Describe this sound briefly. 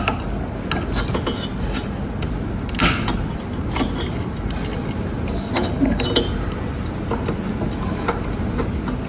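Scattered small, sharp plastic clicks and taps as a wire-harness connector is handled and pressed onto a pin header on a circuit board.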